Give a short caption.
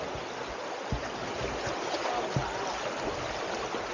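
Flowing river water.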